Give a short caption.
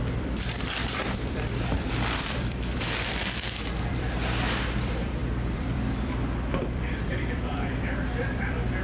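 Foil trading-card pack wrappers crinkling and cards being handled and shuffled into stacks, in irregular bursts of rustling, over a steady low hum.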